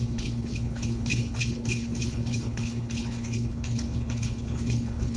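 Hand pump of a cooling-system pressure tester being worked about three times a second, each stroke a short hiss. It is pressurising the engine's cooling system to see whether it holds pressure, a check for a blown head gasket. A steady low hum runs underneath.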